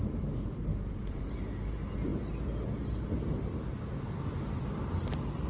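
Thunder rumbling low and steady from a thunderstorm, easing slightly near the end, with one faint click about five seconds in.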